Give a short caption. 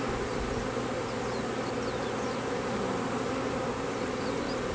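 Honeybee swarm buzzing steadily, many bees in the air around a swarm trap as the swarm moves into it.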